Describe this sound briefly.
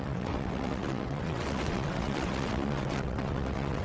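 A logo's audio overdriven by stacked video-editing effects into a constant wall of harsh, clipped noise, very loud and heavy in the bass, with no tune or voice left in it.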